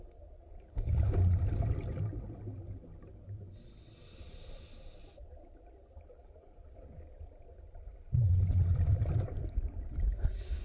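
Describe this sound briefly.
Scuba diver breathing through a regulator underwater.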